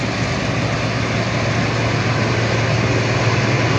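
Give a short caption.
New Holland combine harvester running at work as it cuts and threshes rice: a dense, steady engine and machinery noise with a constant low engine tone.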